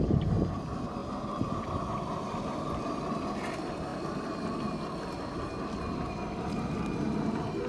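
Battery-powered G-gauge model train running along an outdoor garden track, with a steady faint whine over a noisy background.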